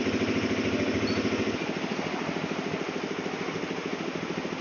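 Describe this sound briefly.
A small engine running steadily with a fast, even throb, under a steady rushing noise.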